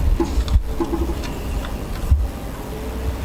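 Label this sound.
raffle tickets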